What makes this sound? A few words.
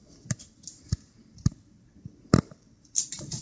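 kitten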